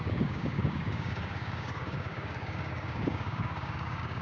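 A small engine running steadily, with an even fast low beat.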